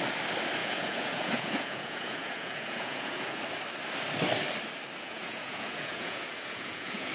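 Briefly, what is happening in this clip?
Small Black Sea waves breaking and washing up onto a sandy beach.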